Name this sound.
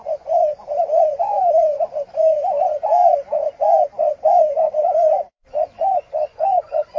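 dove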